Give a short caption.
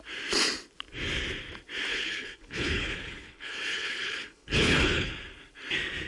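Maico 700's two-stroke single-cylinder engine running.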